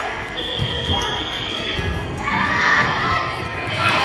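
Volleyball gym ambience in a large, echoing hall: balls thumping off hands and the hardwood floor over a background of crowd and player voices, with a few short high squeaks of sneakers on the court.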